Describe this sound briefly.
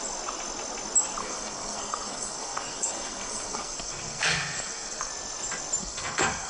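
Insects, crickets by the sound, keeping up a steady high-pitched chirring drone. A few sharp knocks and clicks cut through it.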